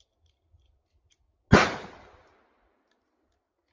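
A single shot from a Walther P22Q .22 LR pistol a little under two seconds in, fading over about a second, with a few faint clicks before it.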